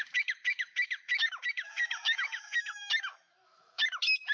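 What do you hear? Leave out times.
Grey francolins calling.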